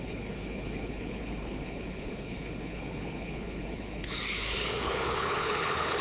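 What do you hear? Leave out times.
Sandblasting nozzle blasting abrasive at a stone wall.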